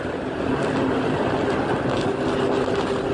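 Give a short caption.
Electric train running, with its pantograph arcing on ice-coated overhead wire: a dense crackling over the steady running noise and hum.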